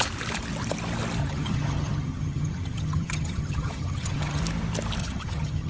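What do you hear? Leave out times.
Wind rumbling on the microphone over small waves lapping at a sandy shoreline.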